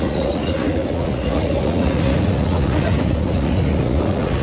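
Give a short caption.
Intermodal freight cars (double-stack container well cars and a trailer flatcar) rolling past at track speed. Their wheels give a steady heavy rumble, with a few sharp clacks over rail joints.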